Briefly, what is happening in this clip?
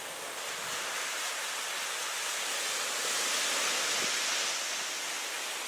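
Steady rushing noise of waves and wind, swelling a little now and then, with no ship's engine standing out.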